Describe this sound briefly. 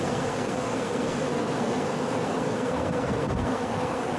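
A honey bee colony buzzing in a steady hum around its exposed nest, stirred up by having its comb cut out.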